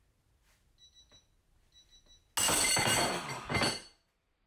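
A Tekton 3/8-inch drive ratchet's anvil shearing under a cheater bar at about 293 ft-lb: a few faint ticks as the load builds, then a sudden loud snap about two seconds in, followed by metal clattering and ringing for about a second and a half.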